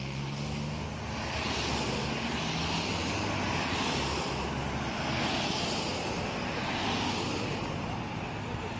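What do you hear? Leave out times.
Cycle-race team support cars with bikes on their roof racks driving past one after another, with engine and tyre noise and a steady rushing sound throughout.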